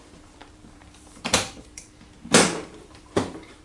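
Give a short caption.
Hard motorcycle pannier being handled during packing.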